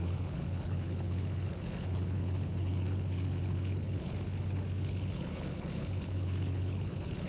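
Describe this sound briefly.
BVP tracked infantry fighting vehicle's diesel engine running under way, heard up close from atop the hull as a loud, steady low drone.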